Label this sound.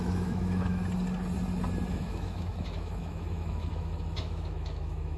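forwarder engine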